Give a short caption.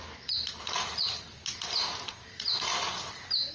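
Small birds chirping.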